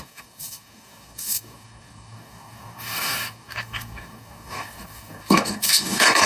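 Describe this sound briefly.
Soft rubbing swishes of fingers smoothing a tatted lace doily flat on a tabletop, with a few faint clicks.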